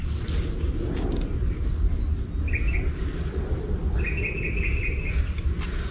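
Insects droning in a steady high tone, joined by two short bursts of rapid chirping about three and four and a half seconds in, over a low steady rumble.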